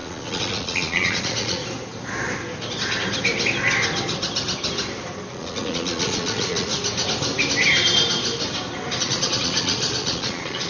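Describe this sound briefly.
Birds calling.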